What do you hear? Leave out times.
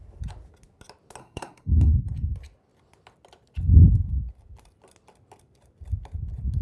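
Metal spoon stirring a thick batter in a glass bowl, with many quick clinks and scrapes of the spoon against the glass, while the batter is worked smooth.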